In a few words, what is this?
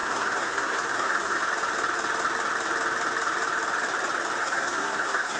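diesel engine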